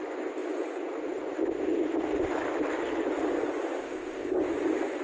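Sea surf washing in over the shallows, a steady rushing hiss, with wind buffeting the phone's microphone in gusts about one and a half seconds in and again near the end.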